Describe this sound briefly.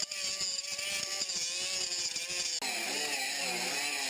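Angle grinder grinding rust off a steel truck-cab roof, its motor pitch sagging and recovering as the disc bites.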